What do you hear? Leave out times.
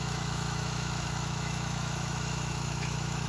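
Small petrol engine of a portable rail track machine running steadily at an even speed.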